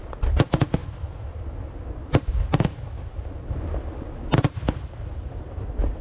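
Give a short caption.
Aerial fireworks shells launching and bursting: many sharp bangs in quick, irregular succession over a continuous low rumble.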